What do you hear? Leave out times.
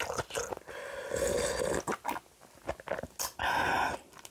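Close-miked eating sounds.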